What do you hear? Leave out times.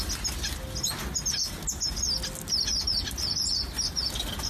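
Small aviary finches, Gouldian finches among them, giving many short, high chirps and call notes.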